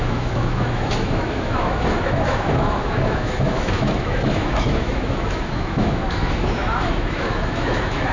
Nanping Rd., Taoyuan Dist., Taoyuan City - Walking in the traditional market
Traffic sound, Walking in the traditional market
17 November 2016, ~16:00